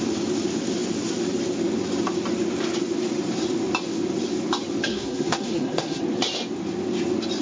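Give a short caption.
Metal ladle scraping and clanking against a wok as fried rice is stir-fried over a high gas flame, with frying sizzle throughout.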